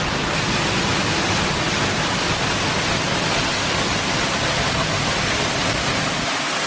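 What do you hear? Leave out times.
Steady loud rush of a waterfall and of a shallow stream running over rocks below it, a constant roar of water with no breaks.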